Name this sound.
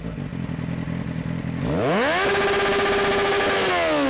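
motorcycle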